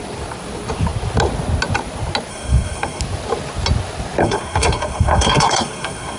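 Screwdriver turning a screw in the metal housing of a livestock-trough float valve: scattered small metallic clicks and scrapes. Near the end comes a short rattle of quick clicks as the screwdriver is laid down on the wooden table.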